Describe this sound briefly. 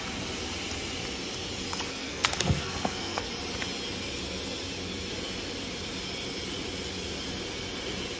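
Knocks and clicks from a table-top chamber vacuum packing machine and its sealed pouch.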